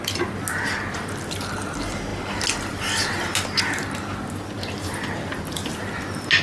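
Close-up eating sounds of people chewing rice and curry eaten by hand: scattered wet mouth clicks and smacks, with one sharp click near the end the loudest.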